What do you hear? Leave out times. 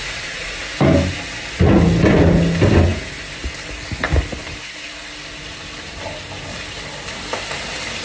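Food frying in hot oil in a pot on the stove: a steady sizzling hiss.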